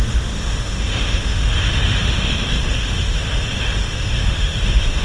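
Wind buffeting the microphone of a camera riding on a moving bicycle: a gusty low rumble, with a hiss above it that swells from about half a second in and eases near the end.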